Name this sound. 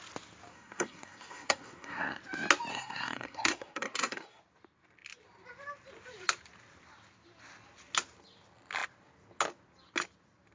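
spinning top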